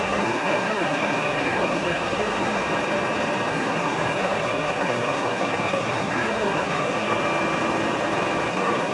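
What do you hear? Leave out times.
Colchester Master 2500 centre lathe running with a steady geared whine while cutting a 9 tpi Whitworth thread on a steel bolt.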